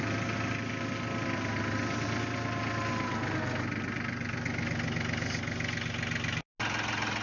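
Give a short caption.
Nortrac compact tractor engine running steadily throughout.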